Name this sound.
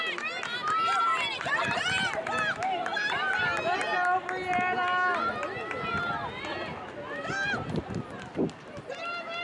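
crowd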